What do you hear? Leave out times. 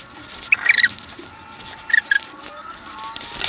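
Cotton denim trouser halves being handled and pinned together along the seat seam: scattered small clicks and fabric rustling, with a few short high chirps.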